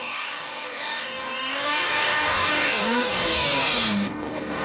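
Snowmobile engine revving, a high whine that grows loud about two seconds in, sweeps down in pitch as the sled passes, and falls away a little after four seconds.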